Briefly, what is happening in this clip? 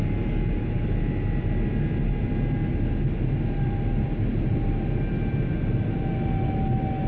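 Cabin noise inside an Airbus A350 climbing after takeoff: a steady roar of airflow and its Rolls-Royce Trent XWB engines.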